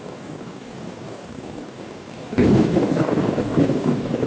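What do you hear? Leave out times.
Steady rain with thunder.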